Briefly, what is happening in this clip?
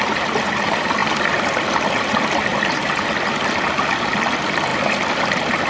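Small rocky mountain brook babbling over stones and spilling down a little cascade: a steady, even rush of water with tiny splashes now and then.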